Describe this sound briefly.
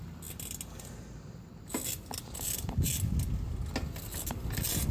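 A bicycle being ridden on a paved road.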